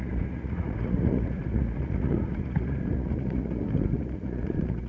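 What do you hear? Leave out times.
A mountain bike riding a rough dirt trail: a steady rumble of wind buffeting the microphone, with the bike's irregular rattling and knocking over the ground.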